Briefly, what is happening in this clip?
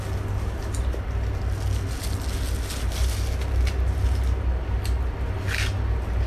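Crisp lettuce leaf rustling and crunching as it is handled and bitten, with the crinkle of a thin plastic food-handling glove.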